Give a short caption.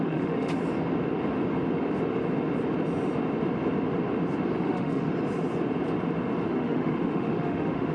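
Steady airliner cabin noise in flight: the engines and rushing air heard from inside the cabin.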